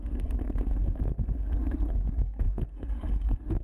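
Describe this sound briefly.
Loud wind rush buffeting the microphone, mixed with the jolting rattle of riding fast down a bumpy dirt trail.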